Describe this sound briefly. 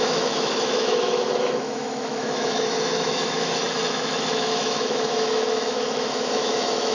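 Wood lathe humming steadily as a turning tool cuts a square cherry blank round into a cylinder. The cutting hiss comes in long passes with short breaks between them.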